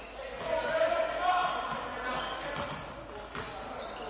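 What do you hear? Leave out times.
Basketball game in a gym: a ball bouncing on the hardwood floor and sharp short impacts, under shouting and chatter from players, coaches and spectators, echoing in the large hall.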